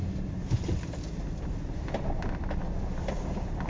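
Pickup truck engine running steadily with tyre noise as it turns onto a gravel lane, heard from inside the cab. A brief knock comes about three-quarters of a second in.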